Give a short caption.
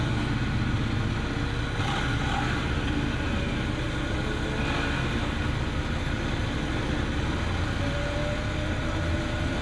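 Kawasaki Z750's inline-four engine running at low speed in a group of motorcycles, picked up by a camera mounted on the bike.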